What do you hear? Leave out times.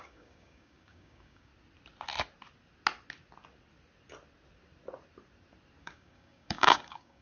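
Plastic toy knife slicing apart velcro-joined plastic play fruit and vegetables: irregular clicks and taps of plastic, with short rips as the hook-and-loop halves pull apart.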